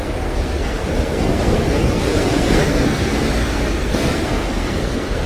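Sea waves washing in, one surge swelling about two seconds in, with wind rumbling on the microphone.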